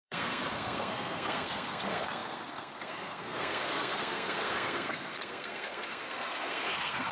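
Heavy rain and strong wind in a storm: a loud, dense rushing that starts abruptly about a third of half a second in and swells and eases in gusts.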